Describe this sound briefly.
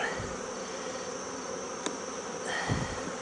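A colony of honeybees buzzing steadily around an open hive.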